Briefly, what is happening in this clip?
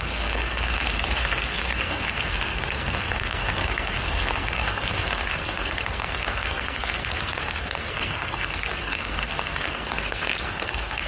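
Steady rain falling on wet asphalt: a constant hiss dense with the ticks of individual drops hitting the water-covered surface, with a low rumble underneath.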